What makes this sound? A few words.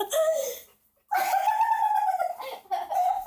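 laughter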